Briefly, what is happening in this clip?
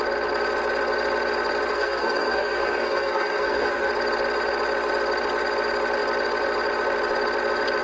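Steady mechanical whir of an 8mm film projector running, the only sound on a silent home movie transferred to video.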